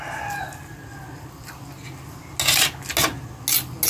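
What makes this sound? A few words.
cutlery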